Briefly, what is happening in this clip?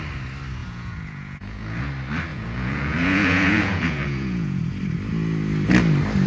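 Honda CRF250R dirt bike's four-stroke single-cylinder engine revving hard and shifting as the bike rides past and away several times. Its pitch climbs and drops over and over, loudest as it comes close.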